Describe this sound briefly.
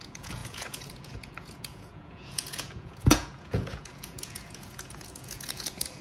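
Foil trading-card booster pack wrapper crinkling and crackling in the hands as it is worked open with scissors.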